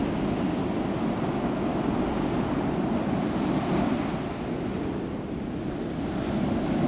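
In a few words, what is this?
wind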